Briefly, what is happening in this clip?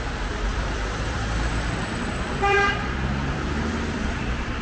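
Road traffic passing on a city street, a steady rumble of engines and tyres.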